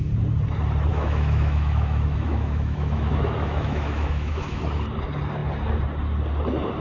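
Small waves washing onto a pebble shore, with a steady low engine hum underneath that stops about six and a half seconds in.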